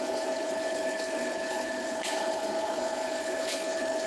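Optimum Opti B23 Pro+ drill press running with no load, a steady motor and spindle whine with a high tone over it. Two light clicks come about two and three and a half seconds in.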